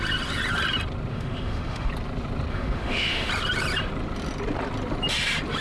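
Penn Spinfisher 6500 spinning reel under load from a hooked fish, sounding in three short squealing bursts over a steady low background noise.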